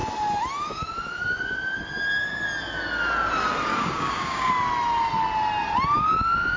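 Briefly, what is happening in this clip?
Scania fire engine's siren sounding the wail.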